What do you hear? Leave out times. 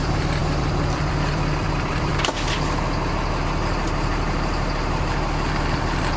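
Cummins 6.7L ISB inline-six diesel of a 2012 Ford F750 idling steadily, heard from inside the cab.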